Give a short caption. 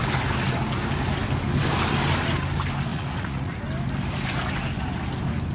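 Small wavelets lapping over a stony shoreline.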